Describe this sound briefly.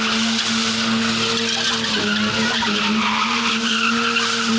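Opel Manta's 3.0-litre 24-valve engine held at high revs while its tyres spin and screech in a burnout.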